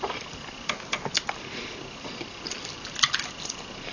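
Close-miked chewing of crispy fried chicken: irregular clusters of sharp crackles and wet clicks from the breading and the mouth, densest about three seconds in.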